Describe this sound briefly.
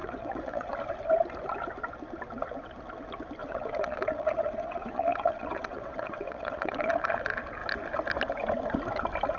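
Underwater sound of a trolled lure rig: water rushing past the submerged camera, with a steady, slightly wavering hum and many small clicks and ticks throughout.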